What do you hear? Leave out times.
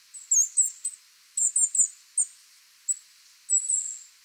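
Coal tit calls.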